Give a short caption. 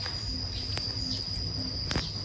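A cat chewing and licking rice from a plastic plate: faint, irregular small clicks and smacks.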